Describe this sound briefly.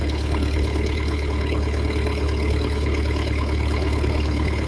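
Fishing boat's engine running steadily with a deep hum.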